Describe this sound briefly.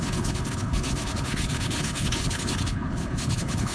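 Airbrush hissing as it sprays paint onto a plastic scale model, cutting out briefly several times as the trigger is released, over a steady motor hum.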